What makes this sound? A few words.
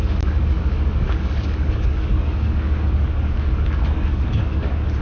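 truck engine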